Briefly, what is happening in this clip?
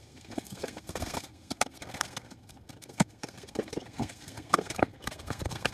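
Stiff cardboard being handled and cut by hand, with a dense, irregular run of crackling, scraping and snipping clicks.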